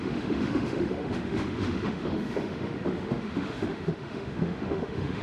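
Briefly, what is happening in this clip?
Freight cars of a New York, Susquehanna & Western freight train rolling past at speed.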